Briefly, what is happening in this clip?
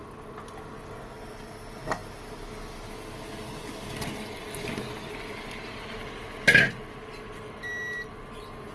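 Spice paste and sliced potatoes and vegetables frying in oil in a pan, a steady sizzle under a faint hum.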